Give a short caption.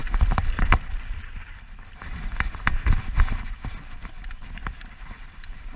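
Mountain bike descending a rough dirt trail: tyres rumbling over the ground, with frequent irregular clatters and knocks from the bike over bumps and stones.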